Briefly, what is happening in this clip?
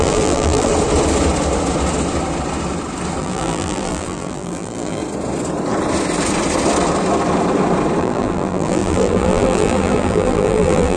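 Automatic car wash gantry working over the car, heard from inside the cabin: a continuous loud rumble and swish of rotating brushes and water spray against the body and windows, swelling and fading as the machine passes.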